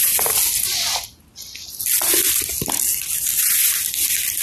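Leaves and dry plant stalks rustling and crackling softly, with a few faint clicks, as a cat rolls in a celery patch and sprigs of celery are handled. The rustle drops out for under a second about a second in, then resumes.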